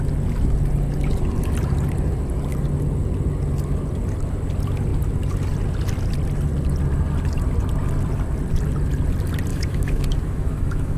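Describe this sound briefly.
Small choppy waves lapping and splashing close to the microphone, over a steady low rumble.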